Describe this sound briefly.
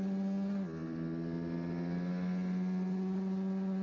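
Racing minibike engine at high revs through a lap, its pitch climbing and dropping again and again, with sudden dips where the throttle is closed and it comes back on.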